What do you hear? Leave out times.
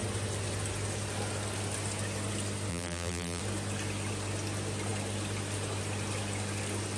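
Aquarium water trickling and splashing steadily, over a steady low hum from the tank's pump.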